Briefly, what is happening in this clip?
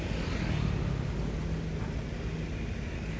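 Steady low rumble of engines and passing vehicles, with engine tones that waver slightly and no sudden knocks.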